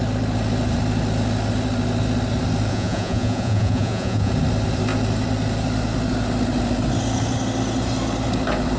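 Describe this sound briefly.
Cat 313 excavator's diesel engine running steadily under hydraulic load as it digs and swings to load a dump truck, its note shifting a little as the work changes.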